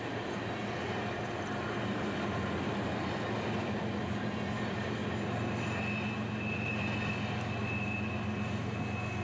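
Steel wheels of coal hopper cars rolling past on the rails with a steady rumble and clatter. A thin, high wheel squeal comes in about five and a half seconds in and holds for several seconds.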